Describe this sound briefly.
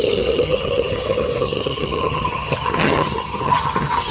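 Fried-egg gummy candies tumbling and rattling into a plastic cup.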